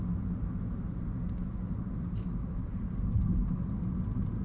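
Steady low rumble of a car's engine and tyres on the road, heard from inside the moving car's cabin, with a few faint ticks.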